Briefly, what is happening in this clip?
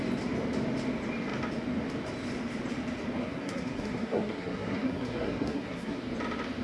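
A London Underground S8 Stock train running at speed in a tunnel, heard from inside the carriage: a steady rumble of wheels on rail with a constant hum, and a few light clicks.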